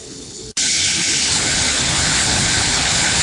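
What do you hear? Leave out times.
Water at a rolling boil in a saucepan.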